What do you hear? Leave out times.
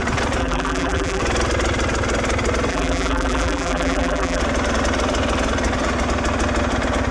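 Enduro dirt bike engine running at low revs while the bike picks its way over rocks, with repeated short throttle blips that raise the engine note.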